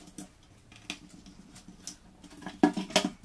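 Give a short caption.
Small screws being driven with a small screwdriver and the ABS-and-metal body of an airsoft shotgun replica being handled during assembly: scattered light clicks and scrapes.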